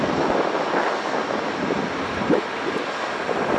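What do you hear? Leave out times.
Amtrak GE Genesis diesel-electric locomotives idling: a loud, steady engine drone with a high whine held on a few steady pitches.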